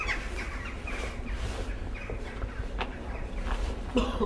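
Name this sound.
outdoor ambience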